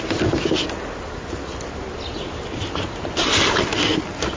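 Cornstarch-and-water paste (oobleck) being squeezed and kneaded by hand in a plastic bowl: faint soft squishing, with a few small clicks about half a second in and a short rustling stretch about three and a half seconds in.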